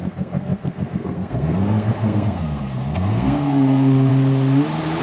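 Jet ski engine pulsing at low revs, then revved up about one and a half seconds in. The revs dip briefly, climb and hold high, then drop sharply near the end as it strains to tow a stranded cabin cruiser through shallow, muddy water, its jet throwing up spray.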